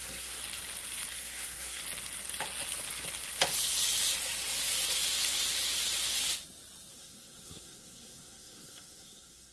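Glutinous-rice cake batter sizzling in oil in a nonstick multi-well frying pan. A single click about three seconds in, after which the sizzle grows louder, and it cuts off suddenly about six seconds in, leaving only a faint hiss.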